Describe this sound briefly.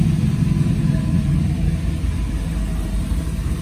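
1968 Chevrolet Camaro SS's V8 engine running loudly at idle.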